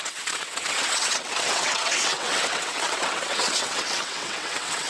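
Snowshoes crunching in snow, step after step, with the scrape of a load dragged behind on a rope.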